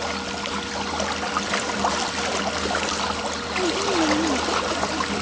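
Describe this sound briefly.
Water trickling and splashing lightly, with scattered small clicks and a faint steady hum underneath.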